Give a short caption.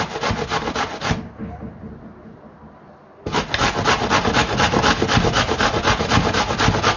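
Zucchini being grated by hand on a stainless-steel box grater.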